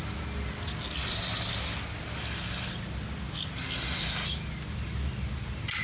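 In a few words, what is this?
aerosol spray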